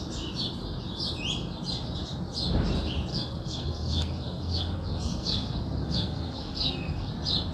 Soundscapes > Urban
NKC morning
This was recorded on a Samsung Galaxy of the sounds of the city and birds in the early morning in West Africa. We can hear a lorry unloading, passing traffic and mostly birds.
Domestic, passing-traffic, city-sounds, birdsong, nature, birds, bird, field-recording, West-Africa, Africa, garden-sounds, African-city-sounds, ambiance